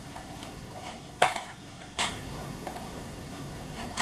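A Nerf foam-dart blaster clicking sharply three times: about one and a half seconds in, again less than a second later, and once more near the end.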